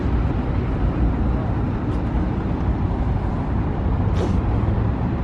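City bus engine idling at the curb, a steady low rumble, with a short hiss about four and a half seconds in.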